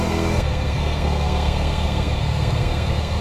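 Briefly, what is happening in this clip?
Motorcycle engine running steadily while riding, with wind noise.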